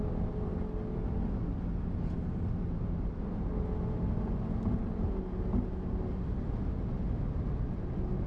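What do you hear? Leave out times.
Audi RS3's five-cylinder engine heard from inside the cabin at motorway speed, with heavy wind and road noise.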